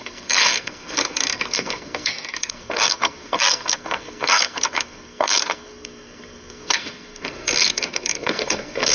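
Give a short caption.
A hand ratchet wrench clicks in short bursts, with pauses between them, as it drives in the screws that hold the plastic fan shroud to the radiator.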